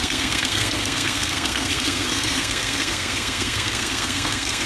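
Water pouring steadily from a row of wide sheet spouts of an outdoor fountain and splashing into a stone trough below, an even rushing splash throughout.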